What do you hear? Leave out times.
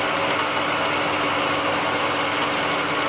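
CNC lathe turning a metal workpiece, the tool cutting under flood coolant: a steady machine whirr with a constant hum and the hiss of coolant and cutting.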